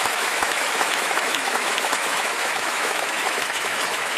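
Large stadium crowd applauding: a dense, steady clapping from thousands of spectators that begins to ease off near the end.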